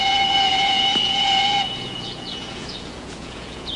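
Steam train whistle sounding one steady blast of nearly two seconds, which then fades out.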